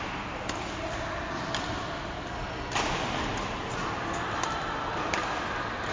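Badminton rackets hitting a shuttlecock in a doubles rally: sharp, crisp strikes about once a second, the hardest about halfway through, ringing in a large hall.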